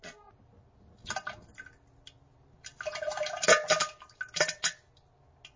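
Wet fart and diarrhea sounds: a few short wet sputters, then a longer, louder sputtering fart about three seconds in, and two or three more short splats near the end.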